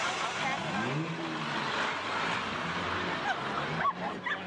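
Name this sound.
truck engine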